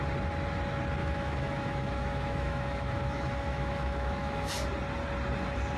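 Steady machine hum with a low rumble and two steady tones, broken by a short hiss about four and a half seconds in.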